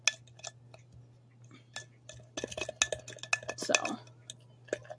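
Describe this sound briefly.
A spoon stirring thick pancake batter in a ceramic mug.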